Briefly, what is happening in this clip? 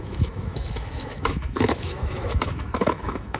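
Skateboard fitted with counterfeit trucks being kicked into flips on concrete.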